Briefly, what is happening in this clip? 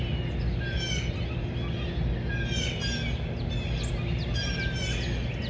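Many small birds chirping in quick, overlapping short calls.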